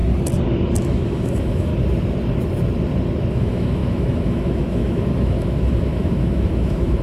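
Air dryer blowers of a Ryko automatic car wash running, heard from inside the car: a loud, steady noise with most of its weight low.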